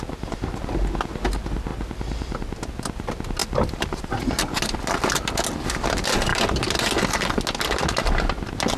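Plastic clicks and snaps as a car's interior light lens cover is pried open to get at the bulb. The clicks are sparse at first and come thick and fast from about a third of the way in, with one loudest crack about two-thirds through.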